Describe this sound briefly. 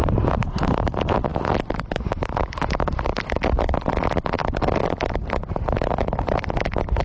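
Rush of water and air during a fast ride down a steep water slide, with spray crackling against the rider's camera.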